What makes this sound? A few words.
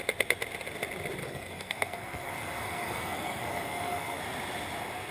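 wind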